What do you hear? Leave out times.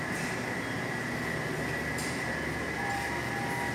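Steady indoor ventilation hum with a constant high whine running through it, and a couple of faint clicks.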